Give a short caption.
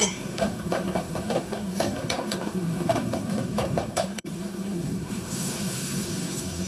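A spoon stirring food in a metal pan, clinking and scraping in a run of quick clicks over a steady low hum.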